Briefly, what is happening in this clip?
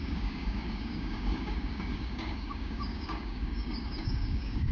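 Low rumble of a goods train's last wagons and brake van rolling away, easing off, with birds chirping now and then.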